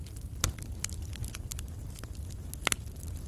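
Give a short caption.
Wood fire burning: a steady run of sharp crackles.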